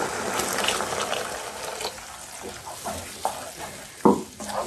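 Curry masala sizzling and bubbling in a non-stick kadai just after water is poured in, fading over the first couple of seconds. Then a spoon stirs through the gravy with a few light knocks against the pan, the sharpest about four seconds in.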